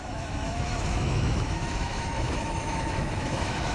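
Sur Ron electric dirt bike riding over dirt: a faint, thin electric-motor whine that rises a little in pitch at first and then holds steady, over a low rumble of wind and tyres on loose dirt that grows slowly louder.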